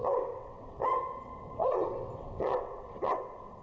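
A dog barking five times, short barks about a second apart.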